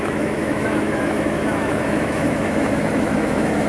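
Jeep Wrangler's engine running steadily at low revs, a low, even hum with no rise or fall.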